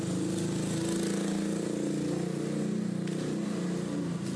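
An engine running steadily at an even speed, with a low, wavering drone.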